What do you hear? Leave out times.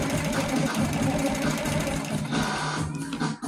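Baby Lock Coronet quilting machine stitching: a rapid, steady clatter of needle and motor as the head is moved across the quilt.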